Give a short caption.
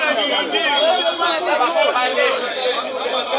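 Speech only: men's voices talking over one another in a lively exchange.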